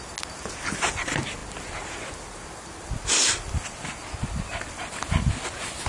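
Border collie puppy playing with a ball on grass: scattered light knocks and scuffs, with one short, loud, breathy sound about three seconds in.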